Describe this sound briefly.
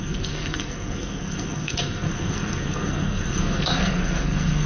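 Soft, quiet wet squishing of a hand working thick rice-flour batter over whole fish in a stainless steel bowl, with three sharp clicks against the bowl.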